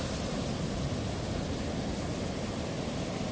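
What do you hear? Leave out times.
Ocean surf.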